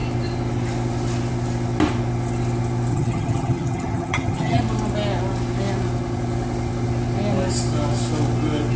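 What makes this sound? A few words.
microwave oven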